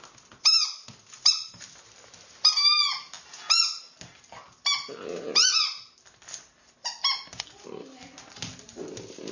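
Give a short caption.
A purple squeaky toy squeaking over and over as a dachshund puppy bites and chews it. The squeaks are short and high-pitched, each rising and falling, and come in quick runs of a few at a time with short pauses between.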